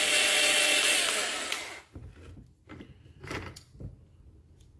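NAVAC NEF6Li cordless flaring tool's motor running in reverse, backing the flaring cone out of the finished flare. It stops about two seconds in, and a few clicks and knocks follow as the tool and its clamp are handled.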